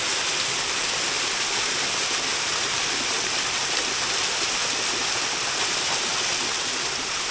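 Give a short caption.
A small waterfall pouring down a rock face and splashing over the rocks of its stream.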